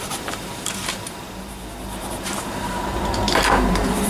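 White charcoal pencil scratching softly on toned paper in a few faint short strokes, followed about three and a half seconds in by a louder brief rustle of the sketchbook being handled.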